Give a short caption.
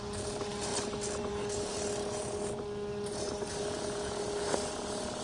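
Battery-powered backpack sprayer's electric pump humming steadily.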